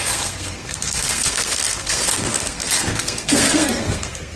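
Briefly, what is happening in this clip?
Disposable plastic food gloves crinkling faintly as hands scoop cooked rice from a pan and pat it out over a sheet of dried seaweed, with a few soft knocks.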